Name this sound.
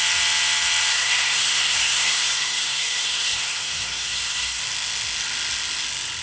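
pen sander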